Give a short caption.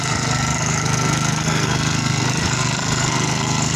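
Walk-behind mini tiller's small engine running steadily under load as its tines churn soil.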